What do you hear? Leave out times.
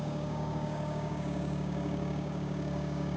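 UHI UME12 mini excavator's engine running steadily while the boom lowers a single-tine ripper onto a tree stump.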